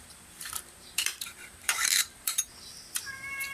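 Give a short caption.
Scattered small clinks and taps of a spoon and dishes on a ceramic plate and glass table during a meal eaten by hand.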